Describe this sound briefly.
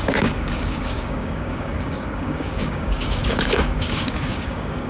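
Handling of cardboard display boxes holding plastic-wrapped Zippo lighters.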